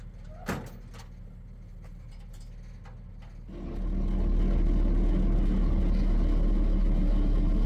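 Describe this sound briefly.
An engine running steadily.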